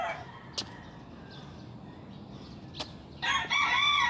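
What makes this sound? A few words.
rooster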